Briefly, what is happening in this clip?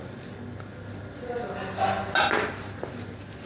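A metal spoon knocking and clinking against a stainless steel mixing bowl and ceramic ramekins as batter is spooned out.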